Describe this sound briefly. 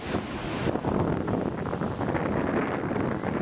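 Ocean surf breaking and washing through the shallows, a dense rushing hiss, with wind buffeting the microphone.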